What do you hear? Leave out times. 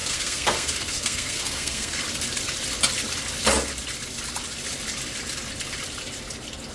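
Low steady hum of kitchen machinery.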